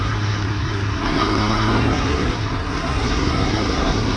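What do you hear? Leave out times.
Royal Enfield Interceptor 650 parallel-twin engine running hard on the open road.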